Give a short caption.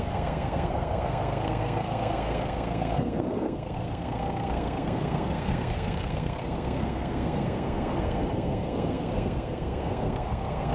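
Racing go-kart's small engine running hard, heard from onboard, its pitch wavering up and down through the corners over a steady rumble.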